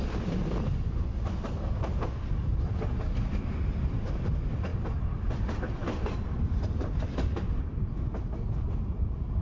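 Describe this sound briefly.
Tram running along its rails: a steady heavy rumble with repeated clicking of the wheels over rail joints, and a couple of brief squeals.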